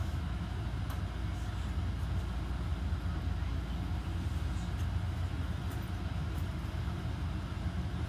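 Steady low rumble and hum inside the cabin of a Fukui Railway F1000 low-floor tram, with a few faint ticks.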